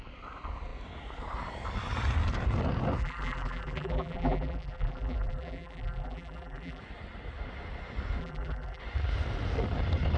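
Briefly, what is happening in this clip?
Boeing 787-9 Dreamliner's turbofan jet engines at takeoff thrust.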